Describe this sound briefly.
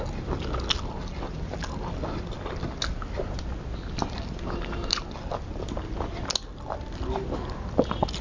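Close-up eating sounds: chewing and biting with crunchy clicks and smacks, and fingers mixing rice and curry on clay plates.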